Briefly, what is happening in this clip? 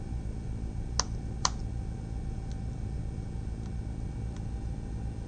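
Keys on an NEC PC-LL750ES6W laptop keyboard pressed one at a time while stepping through BIOS setup menus.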